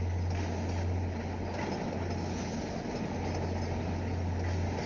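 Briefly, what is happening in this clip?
VIA Rail passenger cars rolling past at close range: a loud, steady rumble of wheels on rail under a low hum.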